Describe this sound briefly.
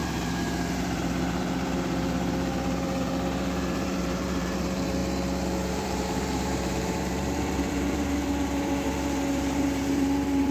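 Ursus C-360 tractor's four-cylinder diesel running steadily under load, driving a Taarup 101 single-row forage harvester that is chopping maize.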